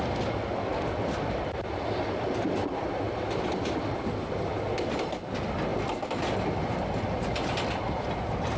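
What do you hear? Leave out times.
Narrow-gauge island railway train running along the track: a steady rumble of wheels on rails, with irregular clicks as the wheels pass over rail joints.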